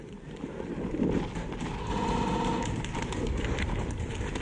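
Handling noise from a player in a ghillie suit moving and crouching with a body-worn camera: a steady rumble of rustling and knocks, with many scattered sharp ticks through the second half.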